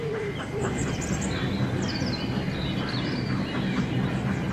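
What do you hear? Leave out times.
Songbirds chirping and calling, many short high chirps, over a steady low hum.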